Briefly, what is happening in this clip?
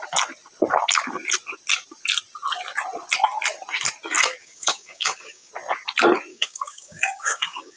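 Close-miked chewing and lip smacking of a mouthful of rice and curry eaten by hand: many short clicks and smacks.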